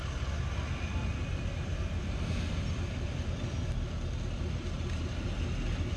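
Trucks driving slowly past with a steady low engine rumble. A lifted Ford Super Duty pickup rolls close by in the second half.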